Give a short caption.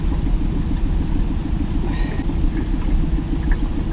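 Boat's outboard motor running steadily at trolling speed: a low, rapidly pulsing engine rumble.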